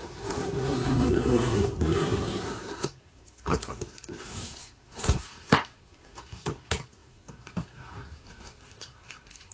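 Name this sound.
cardboard box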